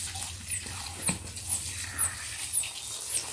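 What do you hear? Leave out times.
Water from a garden hose splashing and dripping onto a horse's wet coat and the ground as she is washed, with scattered small splashes and drips.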